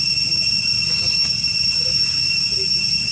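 Cicadas droning in a steady, unbroken high-pitched whine over a low rumble.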